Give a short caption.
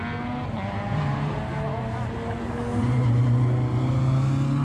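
Race car engine running hard at high revs, its pitch shifting and stepping as the driver works through the slalom.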